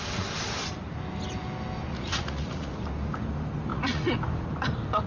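Fire extinguisher discharging in a loud, even hiss that cuts off about a second in. A low steady rumble follows, with a few brief vocal sounds near the end.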